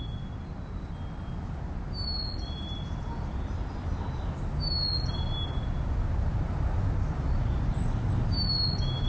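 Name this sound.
bird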